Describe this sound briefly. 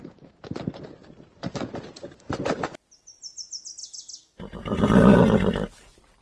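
Horse sounds: groups of hoof thuds and clicks.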